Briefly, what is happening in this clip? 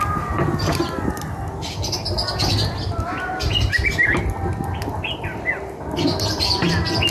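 Small birds chirping and singing in short, scattered calls with quick rising and falling notes, over a low background rumble.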